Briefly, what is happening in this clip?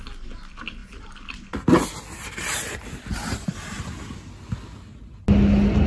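Rustling and handling noise as a window curtain is pulled aside.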